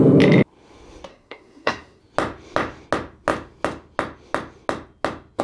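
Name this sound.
hammer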